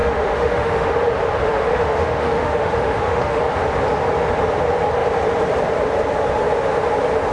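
Electric locomotive (CFR class 473) pulling a passenger train slowly into the platform, its running noise steady with a constant hum. A short, sharp click sounds near the end.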